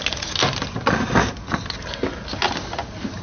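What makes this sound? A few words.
metal tools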